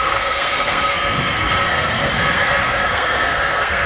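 Gulfstream G600 business jet taxiing, its two Pratt & Whitney PW815GA turbofans running steadily at taxi power: a steady high whine over a low rumble.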